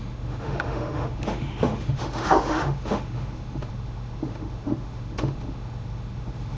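Small craft knife cutting short lines through paper over card on a cutting mat: a few short scratchy strokes, busiest near the middle, with a couple of light ticks afterwards.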